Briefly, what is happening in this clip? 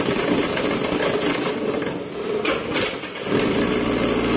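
DASWELL BMM 4-26 automatic hollow block machine running through its block-pressing cycle, a loud steady mechanical drone.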